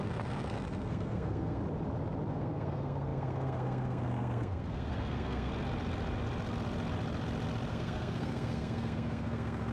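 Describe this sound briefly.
Drag boat's engine running at low speed on the water.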